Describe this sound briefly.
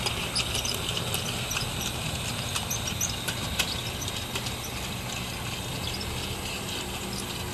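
Replica Walt Disney World Monorail toy running along its elevated beam track.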